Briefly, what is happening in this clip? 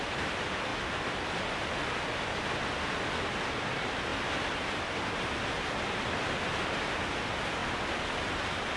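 Merced River whitewater rushing steadily through a narrow granite chute, a dense, even roar of water.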